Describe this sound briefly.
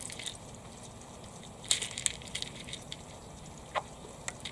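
Japanese pond turtles biting and crunching food from a plastic feeding dish.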